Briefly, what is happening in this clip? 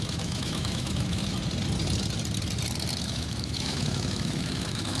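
V8-engined custom trikes running at low revs as they pull out onto the street.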